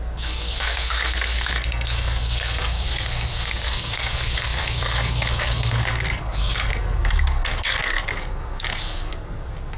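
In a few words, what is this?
spray can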